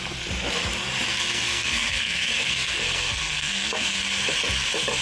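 Beef sizzling in a hot cast-iron skillet with a steady hiss, and a spatula stirring it, with a few sharp scrapes and taps against the pan in the second half.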